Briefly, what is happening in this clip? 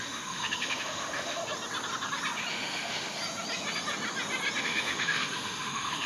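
Laughing kookaburras calling in a continuous, rapid cackling laugh.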